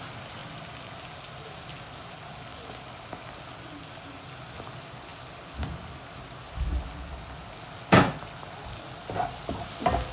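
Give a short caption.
Prawns and vegetables sizzling steadily in a nonstick wok, stirred with a wooden spoon.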